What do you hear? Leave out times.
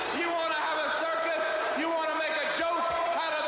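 A man's voice speaking continuously.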